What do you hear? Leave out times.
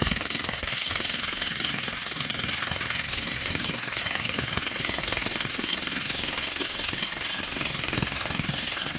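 Corded electric demolition hammer driving a steel bearing pin through a Diamond Pier precast concrete head into the ground.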